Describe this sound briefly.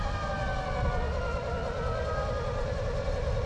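Electric motor whine from an RC construction model.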